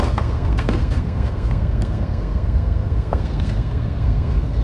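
Tennis racket strings hitting the ball: a serve followed by a short exchange of shots, heard as several sharp pops in the first four seconds over a steady low rumble.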